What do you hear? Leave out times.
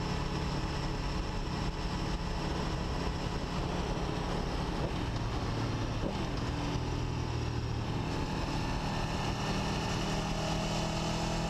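Aprilia Tuono V4 1100 RR's V4 engine running steadily while the motorcycle is ridden, heard from the rider's position with wind noise.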